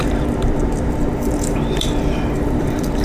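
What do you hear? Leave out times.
Boiled shrimp being peeled by hand.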